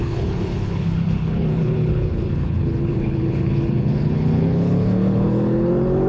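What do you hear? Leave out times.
Motorcycle engine running continuously under way, its pitch rising and falling as the throttle is opened and closed.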